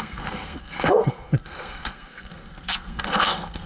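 A dog gives one short, loud cry about a second in, falling in pitch.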